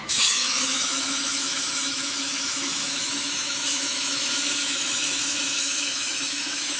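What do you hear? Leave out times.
CNC plasma torch cutting round steel pipe: a loud, steady hiss of the arc and its air jet.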